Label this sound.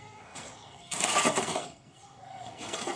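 trowel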